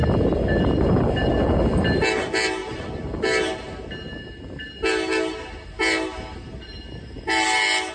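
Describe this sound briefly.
Diesel locomotive horn sounded in a series of about six short blasts.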